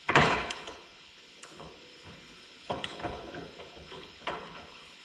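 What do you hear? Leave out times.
Metal clanks and knocks from work at a steel bench vise.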